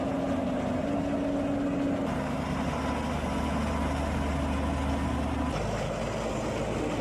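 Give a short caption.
Heavy farm machinery at work on a maize harvest: the diesel engine and chopping of a Claas Jaguar forage harvester, with a Fendt tractor and forage wagon running alongside.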